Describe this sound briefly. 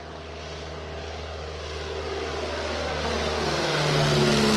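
De Havilland Tiger Moth biplane's four-cylinder Gipsy Major engine and propeller droning as it comes in low, growing steadily louder and loudest as it passes close.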